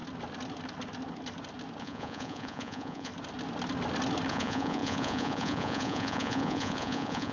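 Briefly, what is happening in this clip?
Mine car rolling along rails: a dense rattling clatter over a steady low hum.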